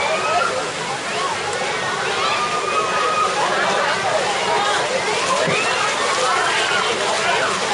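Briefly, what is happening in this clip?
Crowd of people and children talking and calling at a busy swimming pool, many voices overlapping, over water sloshing and splashing.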